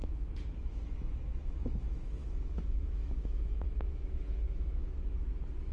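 Steady low rumble of a ferry's engines heard inside a passenger cabin, with a few light clicks and rustles from a paper and plastic food wrapping being handled.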